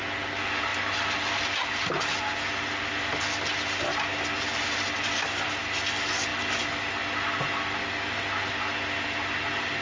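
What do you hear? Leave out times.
Steady mechanical hum of workshop room noise.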